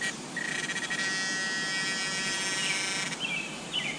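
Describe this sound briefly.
Serrated digging knife cutting and scraping into soil and roots in short strokes, with small birds chirping in short groups.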